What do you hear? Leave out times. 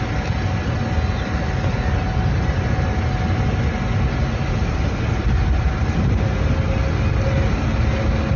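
Abra water taxi underway on a canal: a steady low rumble of the boat and water, with wind buffeting the microphone and a faint steady whine running through it.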